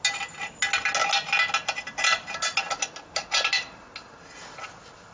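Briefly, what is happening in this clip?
Small metal parts clicking and clinking as the tachometer drive gear and shaft are fitted into the Yamaha XS650's aluminium engine cover beside the oil pump gear.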